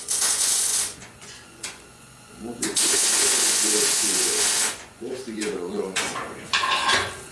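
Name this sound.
arc welder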